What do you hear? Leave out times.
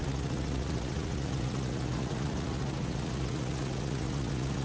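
Helicopter engine and rotor noise heard from aboard the aircraft in flight: a steady drone with hiss.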